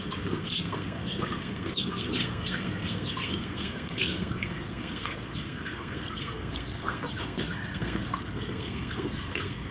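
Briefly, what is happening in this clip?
Small birds chirping, many short high calls scattered irregularly over a steady outdoor background.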